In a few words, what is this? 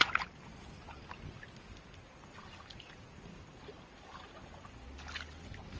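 water splashing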